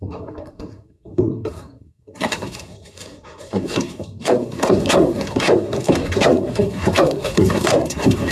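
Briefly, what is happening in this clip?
A hand grease gun is being pumped into a grease fitting on a combine harvester.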